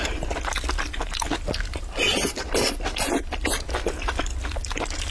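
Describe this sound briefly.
Close-miked eating: irregular slurps of noodles and wet chewing of soft food, with a wooden spoon scraping in a glass bowl, over a steady low hum.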